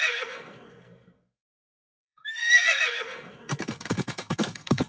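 Horse whinnying twice, each a wavering call about a second long. Then, about three and a half seconds in, a fast run of galloping hoofbeats starts.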